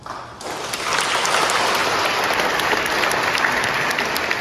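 Congregation applauding, many hands clapping in a large reverberant church, starting about half a second in and rising quickly to a steady level.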